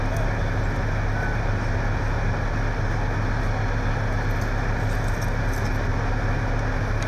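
Engines of parked emergency vehicles idling: a steady low hum under a constant noise.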